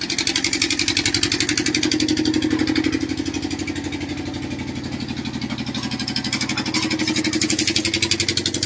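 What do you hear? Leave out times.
An engine running steadily.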